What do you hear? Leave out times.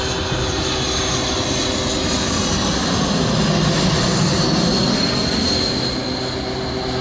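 Airbus A220-300 airliner on final approach, its Pratt & Whitney PW1500G geared turbofans making a steady jet rumble with a few held hum tones.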